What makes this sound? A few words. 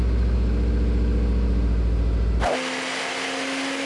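car engine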